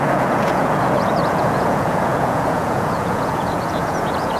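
Jet engine noise of a Boeing 737-800's CFM56 turbofans as the airliner descends to touch down, a steady noise slowly fading as it moves away. Small birds chirp faintly from about half a second in.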